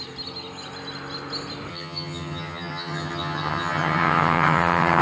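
2005 Audi A6 3.2 Quattro's V6 approaching at high speed, its engine note holding a steady pitch and growing steadily louder. A rush of tyre and wind noise swells in the last second as the car nears. Birds chirp faintly at first.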